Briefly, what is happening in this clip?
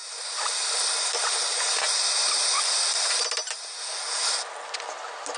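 Propane torch flame hissing steadily while it heats a seized wheel hub to free the CV axle, with scattered light clicks and taps of tools.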